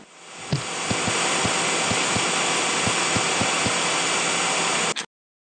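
Hair dryer switched on with a click, its fan rising to a steady rushing noise. Regular low knocks come about three times a second throughout, and it cuts off suddenly with a click about five seconds in.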